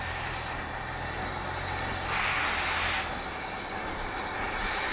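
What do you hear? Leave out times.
Double-headed steam locomotives, led by BR Standard Class 4MT tank No. 80080, working slowly with cylinder drain cocks open. Steam hisses in bursts.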